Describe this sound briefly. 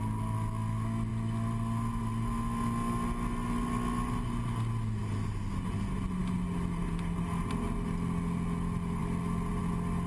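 Nissan 350Z's V6 engine heard from inside the cabin under hard acceleration on a track.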